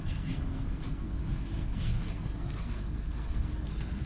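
Inside a moving Scania city bus: the steady drone of its engine and road noise, with light rattling ticks from the cabin.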